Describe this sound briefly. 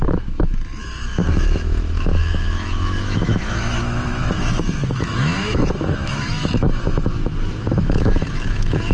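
Honda 250 motocross bike engine, heard from its onboard camera, revving up and dropping back again and again as it is ridden hard round a dirt track, with wind rushing over the microphone.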